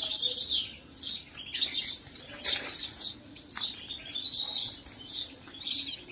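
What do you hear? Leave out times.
A flock of European goldfinches twittering.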